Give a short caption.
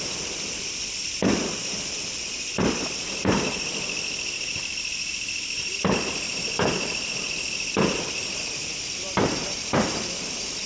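Fireworks going off.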